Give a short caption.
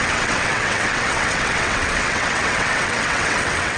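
Steady rain falling and splashing onto wet surfaces and pooled water.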